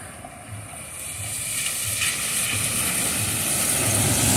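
Car tyres hissing on a wet road, growing steadily louder as a car approaches and passes close, over a low engine rumble.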